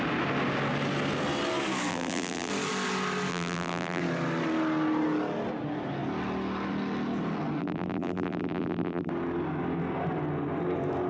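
Racing car engines running at speed. One car passes by about one and a half seconds in, its engine note swelling and then falling in pitch.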